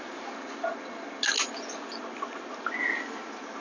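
Fountain pen parts being handled over a desk: two quick light clicks close together about one and a half seconds in, otherwise very quiet.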